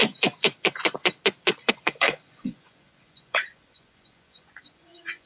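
A person making quick tongue clicks, about five a second, to call a goat; the clicking stops a little over halfway through, leaving a few faint ticks.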